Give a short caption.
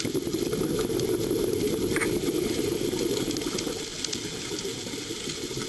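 Underwater sound picked up by a scuba diver's camera.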